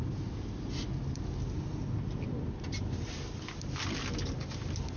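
Mercedes-Benz Actros 1845 tractor truck's inline-six diesel engine running, a steady low rumble heard inside the cab, with a few faint clicks.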